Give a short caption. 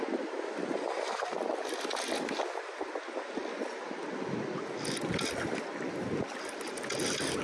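Flowing river water rushing and lapping, with scattered short clicks and knocks.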